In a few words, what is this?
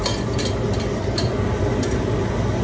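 steamer basket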